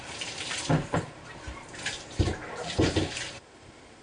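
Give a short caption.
Water splashing and pouring out of an old toilet being tipped over a bathtub to drain it, in several surges.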